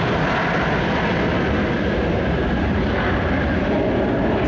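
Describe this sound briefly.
Airbus A320's IAE V2500 turbofan jet engines at takeoff power during the takeoff roll.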